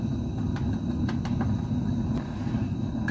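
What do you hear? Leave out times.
Steady low rumble of kitchen background noise.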